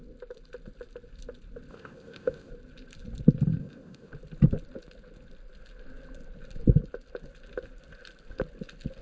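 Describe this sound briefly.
Underwater sound heard through a diving camera's housing: muffled water noise with scattered clicks and knocks.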